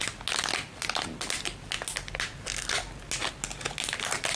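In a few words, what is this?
candy wrapper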